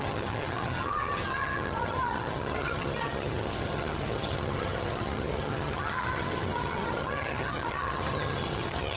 вулиця Незалежності, Костянтинівка, Донецька область, Украина - voices children on the street
Голоса детей, звуки прохожих на улице в спальном районе Константиновки Донецкой области
11 August, 07:16